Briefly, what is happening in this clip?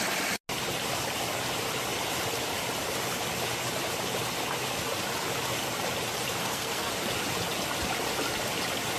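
Running water flowing steadily, like a stream, with a constant rushing hiss.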